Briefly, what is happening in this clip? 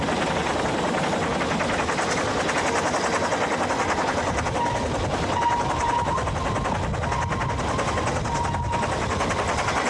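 Narrow-gauge steam train running, heard from an open carriage window: a steady rumble and clatter, with short high squeals from the wheels on the curves.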